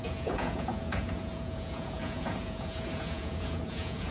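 Metal baking trays being slid onto the steel rack rails of a baking cabinet, with two sharp metallic clacks about half a second and a second in and a lighter knock a little later. A steady machine hum runs underneath.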